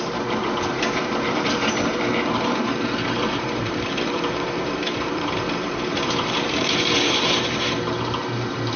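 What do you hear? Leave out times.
Floor-standing drill press motor switched on and running steadily while drilling a flat steel bar.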